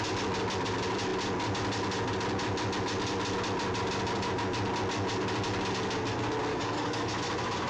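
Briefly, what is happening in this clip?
Yamaha SRX 700 snowmobile's three-cylinder two-stroke engine idling loud and steady.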